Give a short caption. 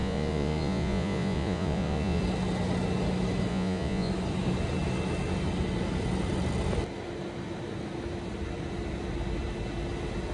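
Steady drone of plastic pipe factory machinery: a running hum with a few faint steady tones.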